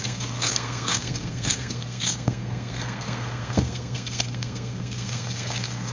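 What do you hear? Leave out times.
Scissors snipping through a leg cast's soft padding.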